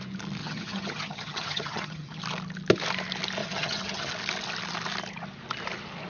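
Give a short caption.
Hands squeezing and crumbling wet sand-cement mix in a plastic tub of water.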